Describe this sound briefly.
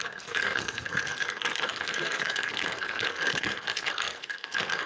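Stick blender running in a plastic pitcher of soap batter, a steady motor whine with a rapid clattering of the blender head against the container.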